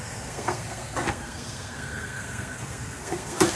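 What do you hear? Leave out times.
Steady low rumble of street traffic.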